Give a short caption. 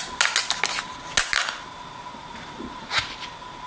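Paper wrappers being peeled and torn off soft pastel sticks: a long irregular series of short rips and crinkles, with a few sharp clicks.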